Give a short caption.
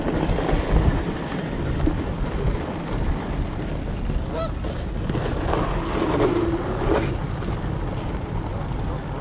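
Canada geese honking, several separate calls scattered through.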